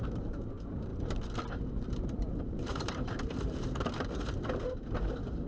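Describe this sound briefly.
Subaru Legacy rally car driven hard on a gravel stage, heard from inside the cabin: the engine running under load over a heavy road and tyre rumble.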